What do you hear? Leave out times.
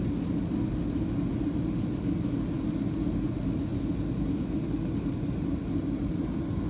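Steady low rumble of a jet airliner's cabin noise, heard from a window seat during the descent to land.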